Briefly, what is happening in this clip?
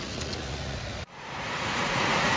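Car moving in city traffic, heard from inside the cabin: engine and road noise.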